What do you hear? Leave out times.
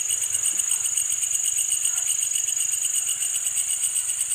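Chorus of night insects, a steady high trilling at two pitches, with faint scattered clicks and rustles from a fishing net being handled.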